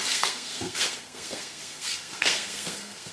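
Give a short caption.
A ribbon being untied and pulled off a gift box, making several short rustling swishes with light handling clicks.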